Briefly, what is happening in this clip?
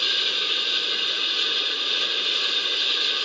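Steady rolling noise of a long train crossing a steel trestle bridge, heard as played back through a device's speaker and re-recorded, so it sounds hissy.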